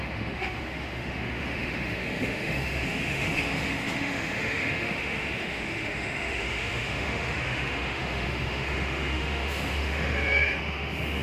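Heavy road traffic passing at a junction: diesel trucks and coaches running by, with a deep engine rumble that builds in the last few seconds as a heavy vehicle passes close.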